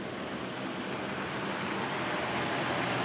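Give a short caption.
Four-wheel-drive vehicle driving past.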